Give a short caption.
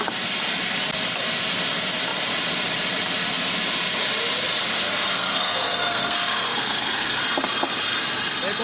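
Large water-cooled circular saw blade of a stone block cutter grinding steadily through a granite block, a constant high-pitched grinding noise with water spray.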